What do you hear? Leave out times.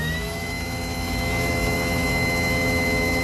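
3D-printed axial-flux brushless DC motor with dual stators and triple rotors spinning up.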